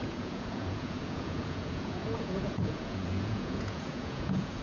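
Steady rush of flowing river water, with two sharp knocks, one near the middle and a louder one near the end.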